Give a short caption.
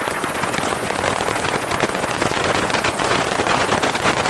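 Wind rushing over a camera mounted under the wing of a single-engine Piper Cherokee, with the airplane's engine and rolling noise underneath.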